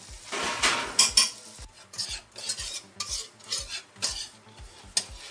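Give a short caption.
Melted butter sizzling in a hot pan as flour is tipped onto it to start a roux.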